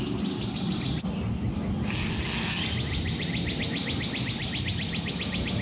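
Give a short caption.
Outdoor ambience with a low rumble of wind and handling on the microphone and a faint steady high-pitched whine.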